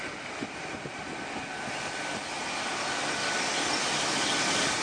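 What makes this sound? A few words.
train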